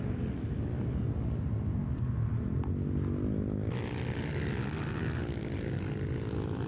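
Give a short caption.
Pit bike and dirt bike engines running and revving on the track, the sound changing abruptly a few times.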